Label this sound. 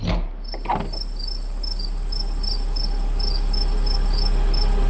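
film sound design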